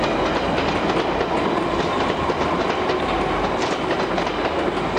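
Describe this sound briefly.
Class 305 electric multiple unit running at the platform, its wheels clattering over rail joints with many short clicks.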